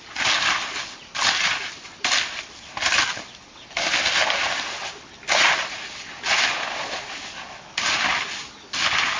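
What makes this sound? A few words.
hoe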